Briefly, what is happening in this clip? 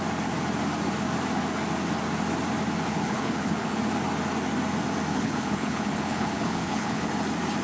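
Truck-mounted water-well drilling rig running while it drills: a loud, steady mechanical drone of engine and drilling, with a faint high whine over it.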